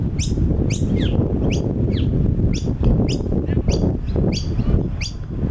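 A bird calling over and over in sharp, high chirps that each sweep downward, about two a second.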